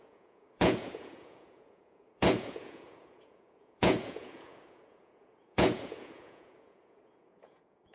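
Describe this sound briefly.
AR-10 semi-automatic rifle fired in single shots, sixteen in all.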